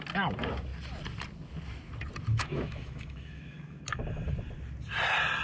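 Fishing gear being handled in a kayak while a netted fish is dealt with: two sharp clicks a second and a half apart, then a brief rushing noise near the end, over a steady low rumble.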